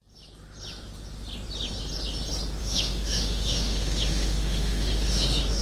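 Birds chirping, short falling chirps repeated about two or three times a second, over a low steady hum; the sound fades in at the very start.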